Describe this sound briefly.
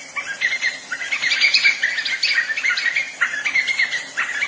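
White-fronted nunbird singing.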